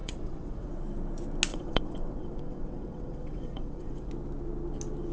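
Small twig fire crackling as thin sticks are laid onto it, with a few sharp snaps and clicks, the loudest about one and a half seconds in, over a steady low hum.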